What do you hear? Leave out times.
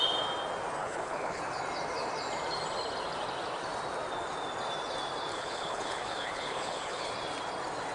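Outdoor ambience.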